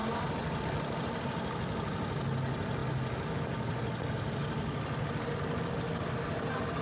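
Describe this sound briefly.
Honda Click 150i scooter's single-cylinder engine idling steadily.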